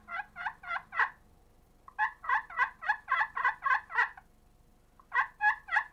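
Glass pot turkey call worked with a striker, giving hen yelps: three strings of about nine to eleven even notes each, with short pauses between them.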